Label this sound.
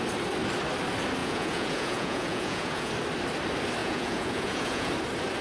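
freight train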